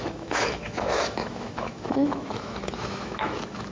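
Close-miked mouth sounds of someone biting and chewing soft raw fish sashimi: wet smacks and crackles, loudest in the first second and a half, then lighter clicks of the lips and tongue.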